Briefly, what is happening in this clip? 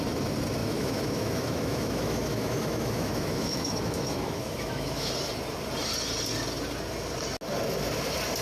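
Khlong Saen Saep canal express boat's diesel engine running, a loud steady rumble with a few brief dips.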